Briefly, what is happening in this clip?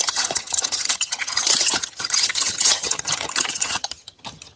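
Foil-lined Magic.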